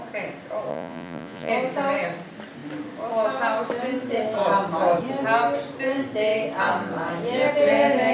neoscenes: practice for Jon's 80th